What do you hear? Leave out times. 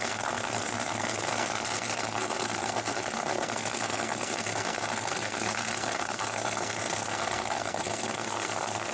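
Top Fuel dragster engine idling.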